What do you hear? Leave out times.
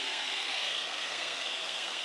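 Muttus M12X leafless hair dryer blowing steadily, a high-pitched rushing hiss, as hair is dried over a round brush. The level jumps abruptly a few times.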